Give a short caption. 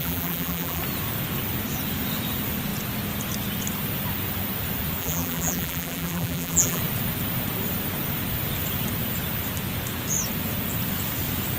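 Swamp ambience: a steady high insect drone with many short high chirps scattered through it, over a steady low rumble.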